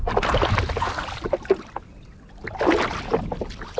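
Water splashing and sloshing beside a stand-up paddleboard as a hooked tarwhine is brought to the surface. The splashing comes in two noisy spells, the first at the start and the second about three seconds in.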